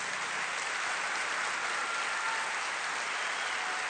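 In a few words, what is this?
audience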